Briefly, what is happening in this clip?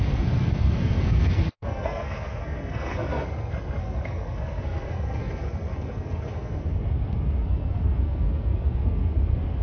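Raging muddy floodwater rushing in a steady, low, heavy noise.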